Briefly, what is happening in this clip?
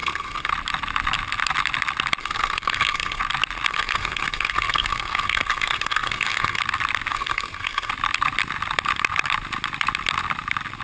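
Dirt bike engine running and revving as the bike rides over a wet, muddy trail, heard from a helmet-mounted camera as a steady, rough, busy noise.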